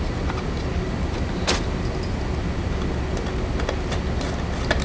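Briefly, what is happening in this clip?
Small screwdriver turning a collared screw into a plastic battery stopper and base.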